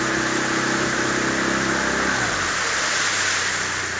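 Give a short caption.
Small outboard motor pushing a boat at low speed.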